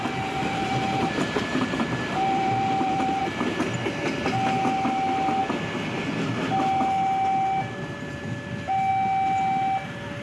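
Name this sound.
train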